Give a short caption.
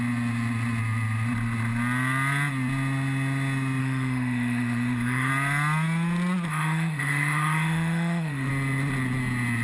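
KTM 144 SX supermoto's 144 cc two-stroke single-cylinder engine, heard from on board while ridden hard around a track. The engine note climbs and falls repeatedly as the bike accelerates, shifts and slows for corners, with quick rising sweeps now and then.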